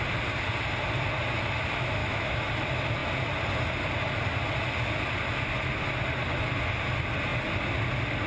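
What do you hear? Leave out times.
Loud, steady wind rush on a helmet camera during wingsuit flight.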